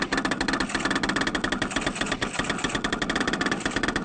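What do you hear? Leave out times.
3D printer running a print.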